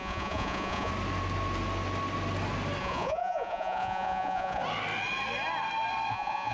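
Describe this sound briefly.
Kubota utility vehicle's engine running steadily at low speed as it drives over a cardboard bridge.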